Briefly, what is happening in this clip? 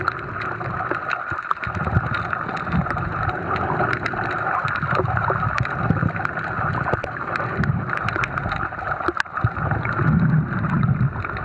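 Underwater sound picked up by a submerged camera.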